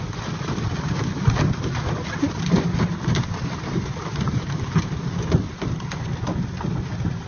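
A mass of leaping silver carp splashing down all around a canoe: a constant rain-like rush of splashes full of sharp slaps, over a steady low hum.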